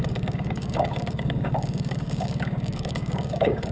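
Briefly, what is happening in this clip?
Outboard motor idling steadily, a low even hum with a fine regular pulse. A few faint knocks come through over it.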